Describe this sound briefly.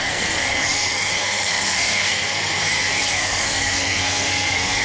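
Pressure washer foam cannon spraying thick snow foam.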